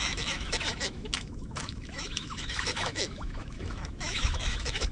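Seawater sloshing and splashing against the hull of a small fishing boat, in uneven surges, over a steady low rumble.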